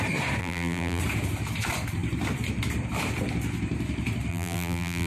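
A steady low engine hum, with occasional sharp clicks and knocks from live mud crabs and plastic crates being handled.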